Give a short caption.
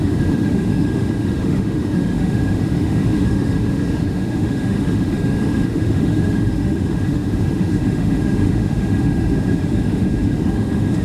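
Steady roar of a jet airliner's engines and rushing air heard inside the passenger cabin as the plane descends on final approach, with a thin steady high whine above it.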